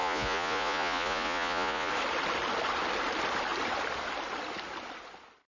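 Running, splashing water, a steady rush that fades out near the end.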